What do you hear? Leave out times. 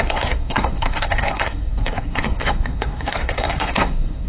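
Typing on a computer keyboard.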